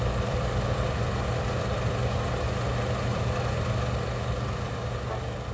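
A vehicle engine idling steadily with a low, even hum, fading in at the start.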